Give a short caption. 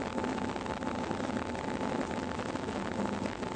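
Steady jet engine and cabin noise heard from inside a passenger airliner rolling on the ground, with a faint steady whine over the rumble.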